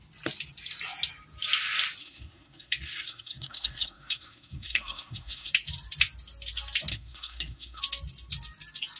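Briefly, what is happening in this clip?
Engine coolant draining out of the side of the D4BB engine block, trickling and splashing onto the wet floor with many small drips.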